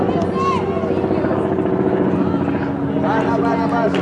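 A steady, pulsing engine drone that drops in pitch about halfway through, with short distant shouted calls over it.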